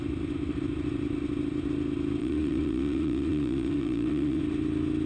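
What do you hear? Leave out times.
Ducati 795's air-cooled L-twin engine running under way at a steady note, heard from the bike itself.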